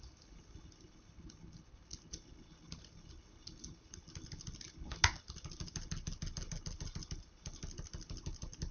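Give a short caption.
Computer keyboard keys being pressed to navigate a drone flight controller's on-screen display: scattered single key taps and two runs of rapid presses.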